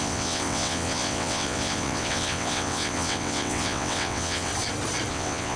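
A hand-held trigger spray bottle spritzing smoking beef short ribs: a quick, even series of short hissing squirts, about three or four a second.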